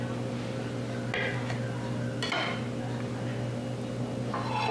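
Metal offset spatula clinking sharply twice against a ceramic plate, then set down with a short ringing clatter near the end, over a steady low hum.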